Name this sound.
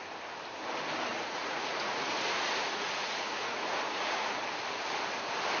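paper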